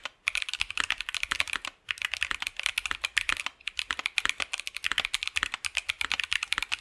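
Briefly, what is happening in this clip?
Fast, continuous typing on a 65% mechanical keyboard (KBDfans D65 with a polycarbonate plate) fitted with Salmon tactile switches lubed with Carbon GS1 and EPBT PBT keycaps.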